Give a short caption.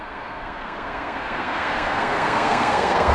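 BMW iX xDrive50 electric SUV passing at speed.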